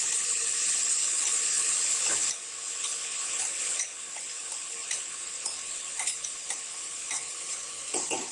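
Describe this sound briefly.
Sautéed vegetables sizzling in an aluminium pressure cooker as washed, wet dalia (broken wheat) is tipped in on top, with light taps and scrapes of the spoon and bowl against the pot.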